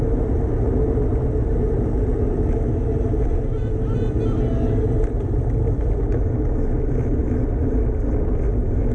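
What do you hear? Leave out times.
Steady low rumble of wind buffeting the camera microphone on a bicycle ridden at speed, with some tyre and road noise under it.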